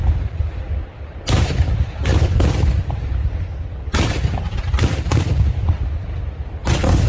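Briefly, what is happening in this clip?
Daytime aerial fireworks shells bursting overhead in a long run of loud bangs, many coming in rapid clusters, with short gaps between volleys.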